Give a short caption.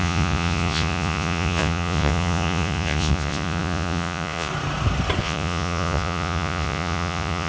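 Compressed-air blow gun hissing steadily over a continuous low machine hum, with a few faint clicks.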